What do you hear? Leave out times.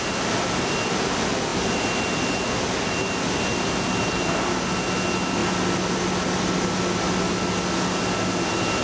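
International FZ right-angle folder gluer running empty: a steady mechanical whir over a low hum, with a faint high whine that comes and goes.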